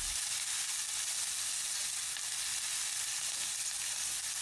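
Chopped onion sizzling as it fries in sesame oil in a stainless steel pan, stirred with a silicone spatula that gives a couple of light clicks. The sizzle drops suddenly to a quieter level just before the end.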